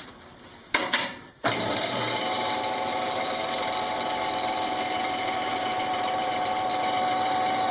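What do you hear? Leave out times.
A few knocks and clicks.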